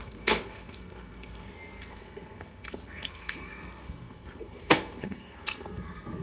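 People eating with their hands, chewing with a few wet mouth smacks; two sharp smacks stand out, about half a second in and again around four and a half seconds in, with lighter clicks between.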